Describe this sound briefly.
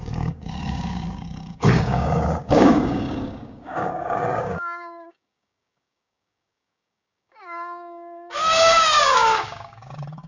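A run of animal sounds. First comes a long stretch of rapid crackling noise.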